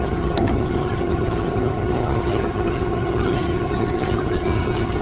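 Steady drone of the icebreaker Aurora's engines and machinery: a low rumble with a few steady humming tones over it.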